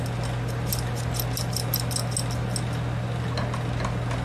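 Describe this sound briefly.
A quick run of light metal clicks and clinks as a steel adjustable wrench is handled and set onto a bolt head, over a steady low hum.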